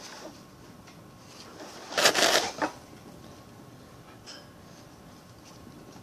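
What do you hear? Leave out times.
Rustling and handling noise close to the microphone, as hair and fabric brush against the camera.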